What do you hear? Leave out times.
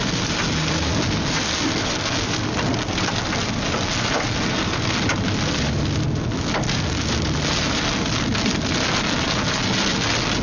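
Heavy rain pelting the roof and windshield of a moving car, a steady dense hiss with a low rumble underneath.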